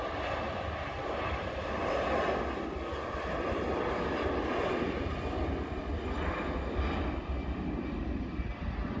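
Airbus A320-214 jet engines (twin CFM56 turbofans) at takeoff power during the takeoff roll: a loud, steady jet noise with a deep rumble underneath.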